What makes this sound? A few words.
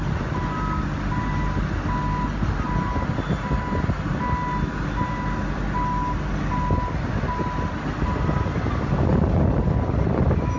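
crane alarm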